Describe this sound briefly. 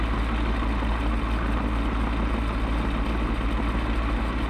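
Bensen B-7M gyrocopter in flight, heard from on board.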